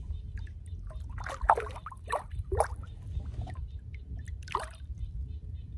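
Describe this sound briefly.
Hooked rainbow trout thrashing at the water's surface beside a kayak: irregular splashes.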